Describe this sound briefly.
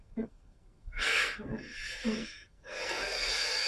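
A man breathing hard from exertion while swinging a clubbell.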